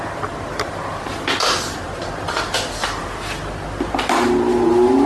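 A few sharp clicks as the freshly reassembled Mondial VTX-40 Super Turbo 40 cm pedestal fan is plugged in and switched on. About three-quarters of the way in, its motor starts with a hum that rises in pitch as the blade spins up, a test run to check that it works.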